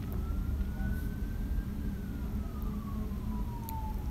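A distant siren wailing: one faint tone that rises slowly, then falls and starts to rise again, over a low steady rumble.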